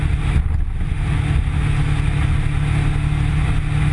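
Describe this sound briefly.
Kawasaki Ninja sportbike engine running at a steady cruise, heard over heavy wind rumble on a bike-mounted camera's microphone.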